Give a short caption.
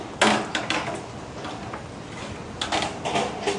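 Several sharp knocks and clatters.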